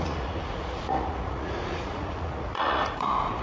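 Three knocks of a hammer on a wooden block held over a motorcycle steering stem clamped in a vise, driving the new tapered-roller lower steering-head bearing down onto the stem; a faint click about a second in.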